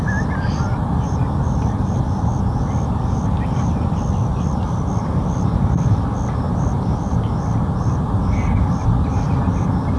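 An insect chirping in a steady, even rhythm, a high chirp a little over two times a second, over a steady low outdoor rumble. There is a single sharp click about two-thirds of the way through.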